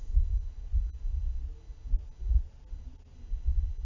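A low, irregular throbbing rumble, pulsing a few times a second, with almost nothing higher-pitched above it.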